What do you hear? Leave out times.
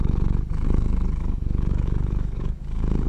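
Domestic cat purring close up: a continuous low rumble that swells and eases in a regular rhythm with each breath in and out.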